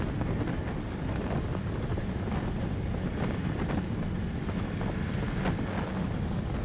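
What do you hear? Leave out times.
Snowmobile engine running steadily under the rider at trail speed, with wind buffeting the microphone.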